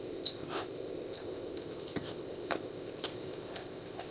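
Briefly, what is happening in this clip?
A meal being eaten from a plate: scattered light clicks and taps of cutlery or fingers on the plate.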